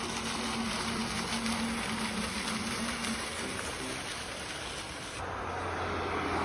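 Fountain water splashing steadily, a rain-like rushing with a faint hum under it; about five seconds in it cuts to the lower rumble of street traffic.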